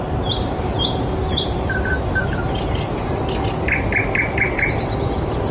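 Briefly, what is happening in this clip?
Songbirds singing: rows of short, high repeated notes.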